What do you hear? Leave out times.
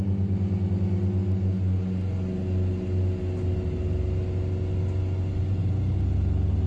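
Tuned 1000+ bhp Audi S3 engine under load, revving hard in repeated climbs in pitch, with drops between them like gear changes. In places it breaks into a fast pulsing stutter.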